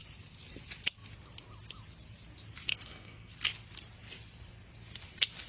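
Twigs and dry brush snapping and crackling as someone pushes through undergrowth: a few sharp snaps a second or more apart, the loudest near the start and again about two-thirds through, over faint steady background noise.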